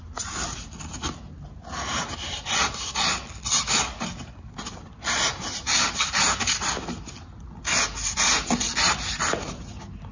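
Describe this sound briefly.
Repeated strokes of an Irimo folding knife's blade slicing strips off corrugated cardboard, a rasping scrape with each cut, as an edge-sharpness test.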